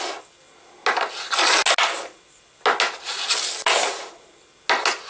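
Wooden discs sliding down a wooden sjoelbak (Dutch shuffleboard), three shots about two seconds apart. Each is a sharp clack followed by about a second of rushing, rattling slide.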